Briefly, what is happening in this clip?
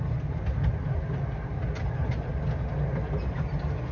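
Steam train running, heard from an open carriage: a steady low rumble of wheels on the track with scattered clicks.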